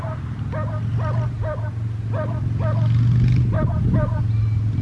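An animal calling over and over in short, quick calls, often in pairs, two or three a second, over a low steady hum.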